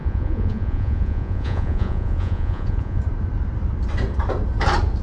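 Eiffel Tower passenger lift cabin moving along the tower: a steady low rumble with a thin whine that stops about two-thirds of the way through. A few short clicks or knocks sound over it, the loudest near the end.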